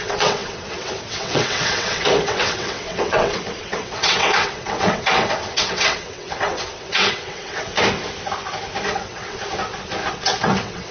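Thumb screws being turned in by hand at the back of a Cooler Master PC tower case to secure the side panel: irregular light clicks and metallic scrapes of fingers, screws and panel against the case.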